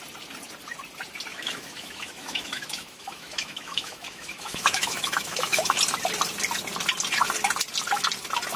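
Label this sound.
dripping water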